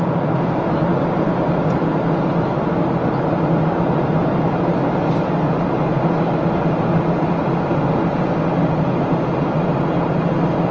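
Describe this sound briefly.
Steady cabin noise of a Boeing 737 heard from a window seat on descent: a constant low engine and airflow rumble.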